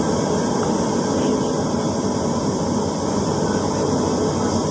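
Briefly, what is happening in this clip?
MRT Line 3 train running at speed, heard from inside the passenger car: a steady, loud rumble of wheels on rails with a constant hum over it.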